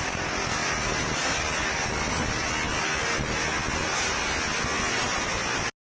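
Tesla coil arcing: a steady, loud, noisy electrical discharge that cuts off abruptly just before the end.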